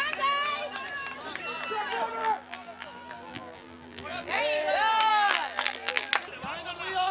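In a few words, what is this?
shouting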